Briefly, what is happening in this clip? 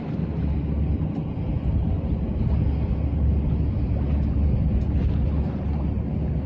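Steady low rumble of wind buffeting the microphone, with water moving along the hull of a small sailboat under sail, and a few faint clicks.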